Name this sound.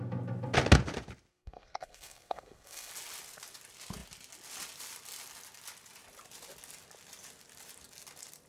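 doorbell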